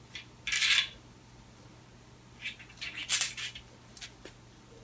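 Small metal washers being worked off the windage-tray mounting studs of an engine block: faint short scrapes and light clicks, one about a second in and a longer cluster around three seconds in.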